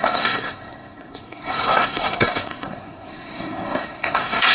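Paper rustling and handling noise from a paperback picture book being turned and moved about, in a few short crackly bursts with a sharper, louder brush near the end.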